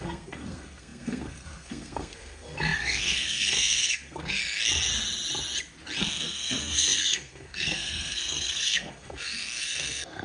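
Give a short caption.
Pigs at a nursing sow.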